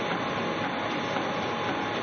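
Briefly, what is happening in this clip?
Olive oil mill machinery running steadily during pressing, a continuous mechanical drone with a constant hum under it.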